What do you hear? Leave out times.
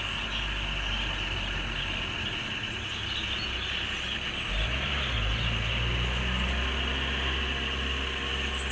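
Outdoor background noise.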